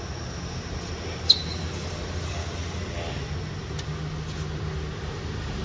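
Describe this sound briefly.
Steady low rumble of city traffic, with a few sharp pops of a tennis ball being struck by a racket.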